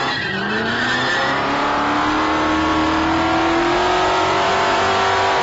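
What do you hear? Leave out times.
A burnout car's engine held at high revs while its rear tyres spin and smoke on the pad.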